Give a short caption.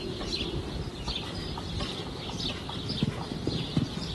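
Horse's hooves thudding dully on a sand arena at a canter, in an uneven rhythm.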